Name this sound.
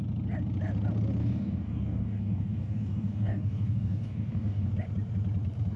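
motorcycle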